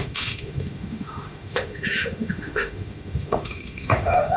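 A kitchen knife slicing a block of tempe, with a few sparse light clicks of the blade. Near the end, a faint drawn-out call sounds in the background.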